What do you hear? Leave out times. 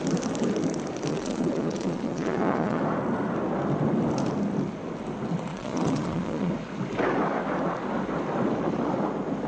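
Thunderstorm: heavy rain falling, with thunder rolling and swelling several times.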